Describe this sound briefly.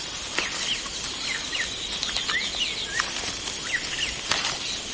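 Rainforest ambience: scattered short bird chirps and whistles and a couple of quick trills over a steady high hum, with a few sharp snaps.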